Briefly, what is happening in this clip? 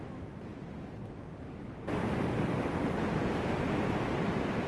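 Surf breaking and washing up a sandy beach, with wind buffeting the microphone.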